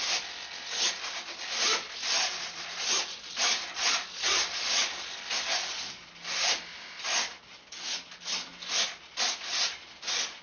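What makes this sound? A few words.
servo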